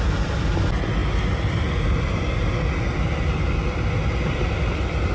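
Steady low rumble with a light hiss from a Dodge Journey's 2.4-litre four-cylinder engine idling, heard from outside the car.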